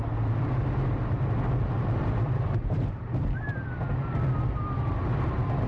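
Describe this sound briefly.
Road and engine noise inside a moving car's cabin: a steady, loud low rumble.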